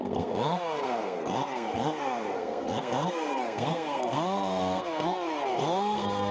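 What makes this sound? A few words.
chainsaw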